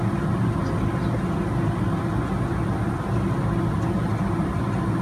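Steady low background hum with no clear rhythm, and a few faint clicks of small parts being handled.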